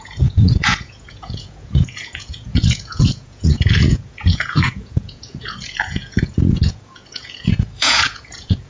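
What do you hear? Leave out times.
A hand mixing curd rice in a ceramic bowl: irregular soft, wet squishing of the rice and curd.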